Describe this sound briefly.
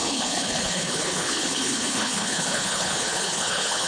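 Vacuum pickup of a lollipop prize machine running: a steady, loud rushing hiss of its suction blower.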